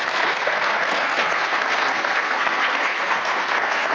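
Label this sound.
audience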